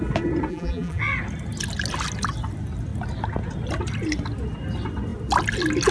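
Water with vitamin B complex mixed in being scooped from a plastic bucket and poured into a clay water pot, with dripping and splashing and a pour near the end.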